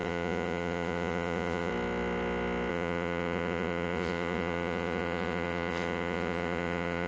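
Breville Infuser espresso machine's vibratory pump humming steadily while it pulls a double espresso shot.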